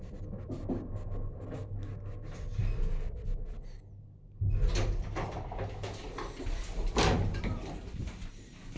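Lift car running with a steady low hum and regular clicking, which stops as the car halts about three and a half seconds in. Then the car's stainless-steel sliding doors open with a loud rattle, and a door bangs about six and a half seconds in.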